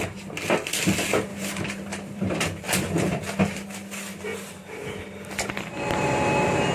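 Scattered clicks, knocks and paper rustles of handling, as the intercom handset is put away and papers are handled, over a low steady hum inside the passenger train. About six seconds in, this gives way to the steady whoosh of the train's air-conditioning.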